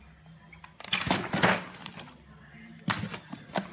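Plastic food packaging crinkling and rustling as packs are lifted out of a box on ice, in two loud bursts of crackles and clicks, about a second in and again near three seconds.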